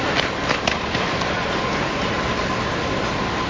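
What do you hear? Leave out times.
Tennis ball struck by racquets during a point on an indoor court: a handful of sharp hits.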